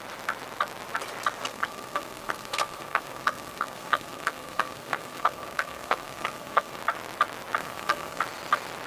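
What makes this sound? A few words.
turn signal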